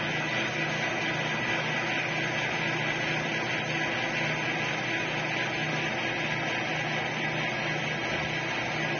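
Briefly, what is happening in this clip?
Lathe running steadily with its carriage traversing the freshly reground bed ways under feed: an even mechanical hum with several constant tones.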